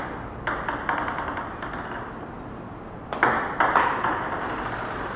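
Table tennis ball clicking off the paddles and table in a rally: a quick run of three hits, a gap of about two seconds, then a couple more hits, each ringing briefly in the room.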